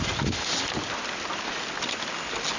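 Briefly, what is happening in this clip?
Wind buffeting the microphone in a heavy low rumble, over the light clacks and taps of split spruce shakes being handled and set in place on a roof by hand.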